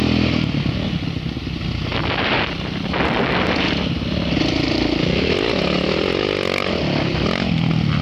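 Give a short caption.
Dirt bike engine revving hard and falling back again and again as the rider works the throttle through the track.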